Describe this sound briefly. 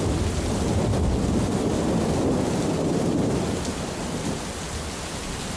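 Steady rain with thunder.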